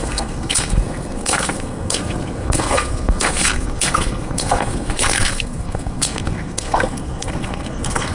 Water splashes from child stamping in puddle
Unprocessed audio recorded with a Tascam DR-22WL with a Rycote softie of 6 year old splashing through a shallow puddle in boots.